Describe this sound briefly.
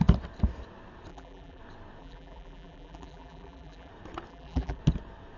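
Typing on a computer keyboard in short runs of keystrokes.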